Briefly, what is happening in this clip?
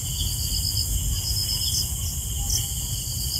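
Crickets chirping faintly at night.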